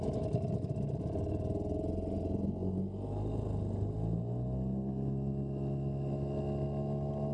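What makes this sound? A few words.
boat engine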